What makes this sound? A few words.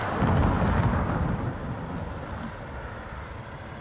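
truck engine brake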